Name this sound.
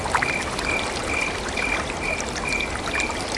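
water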